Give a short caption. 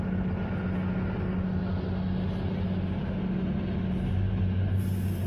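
A tugboat's diesel engine running, a steady deep drone with a pulsing beat.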